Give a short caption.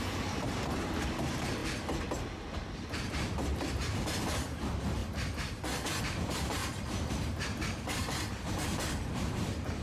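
Freight train of container and tank wagons passing close by, its wheels clacking over the rail joints in quick, irregular clicks over a low rumble.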